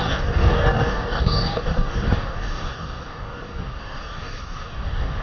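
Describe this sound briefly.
Outboard motor of a small fibreglass boat running under way.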